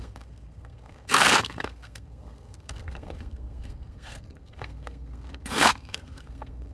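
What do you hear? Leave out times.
Crunching and rustling of boots and tools in cut grass and loose soil, with a hand shovel scraping and biting into the earth.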